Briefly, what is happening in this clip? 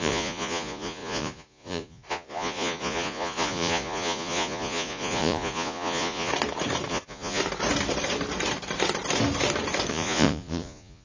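Black domestic sewing machine stitching fast, a rapid run of needle clicks as it embroiders through hooped cloth.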